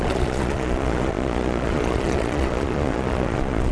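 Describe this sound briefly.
Steady rush of a fast, broken river current running past rocks, with wind rumbling on the microphone.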